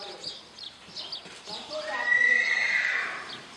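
A horse whinnying once, a loud call of about a second and a half starting about halfway in, rising slightly and then falling away. It sounds over the hoofbeats of a horse trotting on arena footing.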